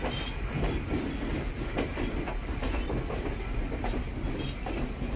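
Passenger train running along the track, heard from an open carriage window: a steady rumble with the wheels clattering over the rail joints in irregular knocks.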